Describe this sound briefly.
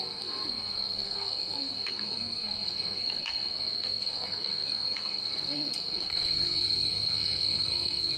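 Steady high-pitched drone of an insect chorus, with scattered clicks and knocks over it.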